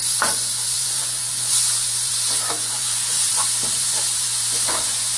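Chopped mushroom stems, garlic and parsley sizzling in olive oil in a nonstick sauté pan, stirred with a wooden spoon that scrapes the pan a few times.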